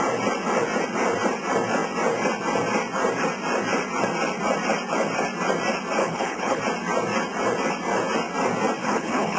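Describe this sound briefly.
Historic belt-driven sawmill machinery running: an old electric motor turning the overhead line shaft, pulleys and drive belts, with a steady fast clatter that does not change.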